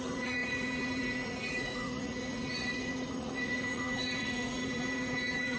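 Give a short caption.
Stepcraft CNC router's spindle running with a steady high whine while its 1/8-inch down-cut spiral foam bit pockets into foam with conventional milling, the setting that gives a clean cut in foam.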